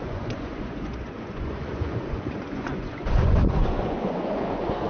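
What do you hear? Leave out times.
Sea washing against a rocky shore, with wind buffeting the microphone.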